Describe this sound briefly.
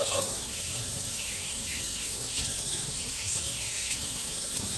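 Monsoon rain falling, a steady hiss with a low rumble underneath.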